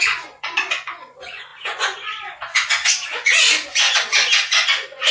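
Quaker parrot chattering and mumbling to itself in quick, squeaky bursts mixed with smacking kiss sounds, busiest and loudest in the second half.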